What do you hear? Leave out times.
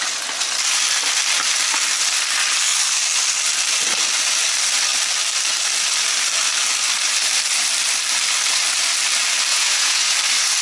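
Sliced onion, potato and carrot sizzling as they are stir-fried in a stainless steel pot, with a wooden spatula stirring and scraping through them.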